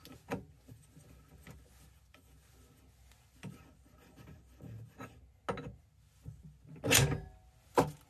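Metal tool rest of a Grizzly wood lathe being handled and set into its banjo: a few light clicks and knocks, then a longer scraping rub about six and a half seconds in and a sharp clunk just after.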